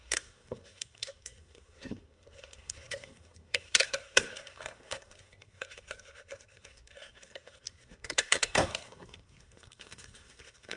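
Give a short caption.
Paper stencil being peeled and crinkled off a clear drinking glass, in a few short rustling bursts, with scattered taps and clinks as the glass is turned and set down on a wooden table.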